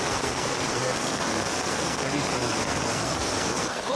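Steady rain falling onto an umbrella held close, an even hiss with no break.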